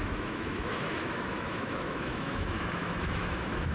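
Steady background noise, an even rumbling hiss with no distinct events.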